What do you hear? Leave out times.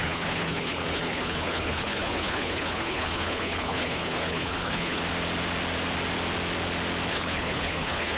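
Engine and propeller of a quarter-scale radio-controlled Piper J3 Cub model in flight, loud through the onboard camera's microphone under a heavy rush of wind noise. The steady drone changes pitch with the throttle.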